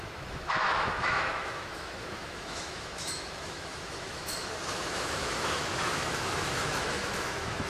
El Raval, Barcelone, Espagne - Joaquin Costa
Recording of joaquin costa noises - Sony recorder
Barcelona, Spain, 25 March 2014, 20:00